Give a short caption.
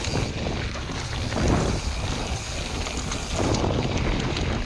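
Wind buffeting a chest-mounted GoPro Hero 5 Black's microphone as a mountain bike is ridden fast down a dirt trail, with a low rumble and short knocks from the tyres and bike over the rough ground.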